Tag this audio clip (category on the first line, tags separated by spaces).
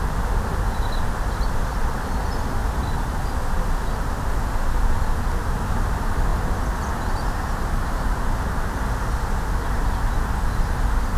Soundscapes > Nature
alice-holt-forest field-recording meadow natural-soundscape phenological-recording soundscape